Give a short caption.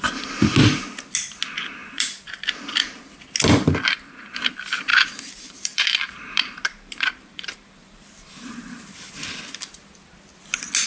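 Metal hand tools handled on a workbench: locking pliers (vice grips) being picked up, adjusted and clamped onto a bolt, with irregular clicks and clanks of metal on metal.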